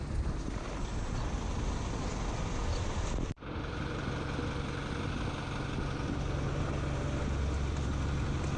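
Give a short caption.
Small truck's engine running steadily, with road and wind noise, heard from its open cargo bed.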